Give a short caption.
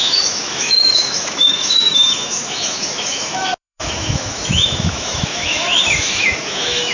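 Many small birds chirping and twittering in short, high calls over a steady high-pitched whine.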